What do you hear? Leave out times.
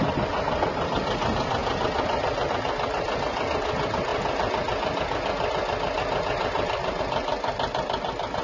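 John Deere 730 two-cylinder tractor engine running as the tractor is driven slowly, with an even, rapid beat.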